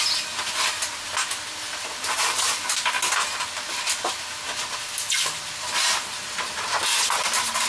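Blue painter's tape being pulled off its roll, torn and pressed down onto a kayak's hard plastic hull: a string of short ripping sounds with quiet gaps between.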